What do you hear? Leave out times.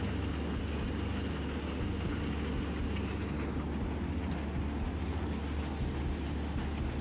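Crop thresher running steadily while dried plants are fed into it, a dense mechanical clatter over a constant low hum.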